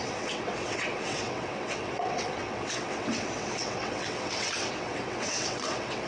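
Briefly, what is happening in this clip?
Scattered faint clinks and taps of a metal spoon against a glass bowl.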